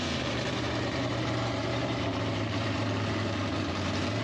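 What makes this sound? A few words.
car engine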